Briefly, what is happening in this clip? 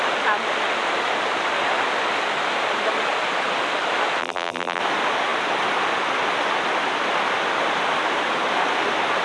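River water rushing in a steady, loud, even stream.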